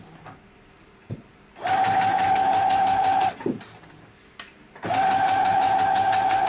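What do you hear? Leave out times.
Domestic electric sewing machine stitching a dart.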